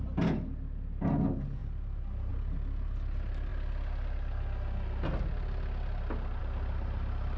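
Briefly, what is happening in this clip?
Compact Kubota tractor's diesel engine running steadily as it pushes a heavy compressor trailer up onto a flatbed deck.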